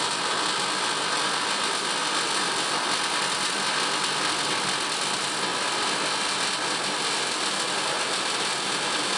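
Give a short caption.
Electric welding arc burning in one continuous bead around a half pipe, a steady, unbroken hiss and crackle with no breaks in the arc.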